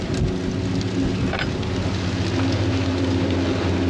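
Steady mechanical hum, like a fan or motor running, with a hiss over it. A light knock about half a second in and a sharp click about one and a half seconds in.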